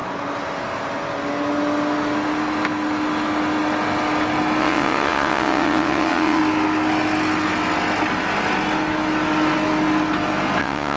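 Miniature railway locomotive running under power, heard from its cab: a steady engine drone with a faint hum over it that rises slightly at the start, growing louder about one and a half seconds in, with a few sharp clicks along the way.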